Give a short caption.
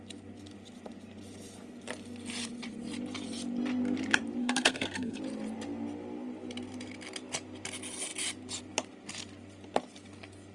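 Paper being folded and creased by hand on a table, with scissors cutting it: scattered rustles, snips and light clicks.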